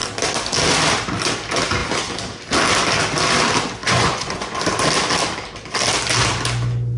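Plastic packaging of beef liver pouches crinkling and rustling in repeated bursts as it is handled and set on a kitchen food scale. A low steady hum starts near the end.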